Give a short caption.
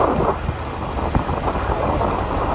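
Wind buffeting the microphone of a moving Honda Super Cub 90 motorcycle, over the low running of its small single-cylinder four-stroke engine.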